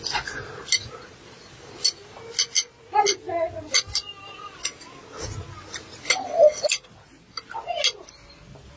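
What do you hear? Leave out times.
Metal spoons clinking and scraping against glass bowls during a meal: scattered sharp clinks at irregular intervals.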